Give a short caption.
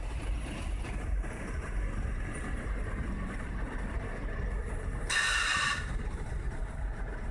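Busy city street traffic.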